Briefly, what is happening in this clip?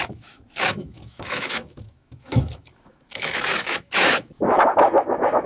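Thin sheet-metal skin being pulled and peeled off a refrigerator cabinet by hand: a series of short scraping rips.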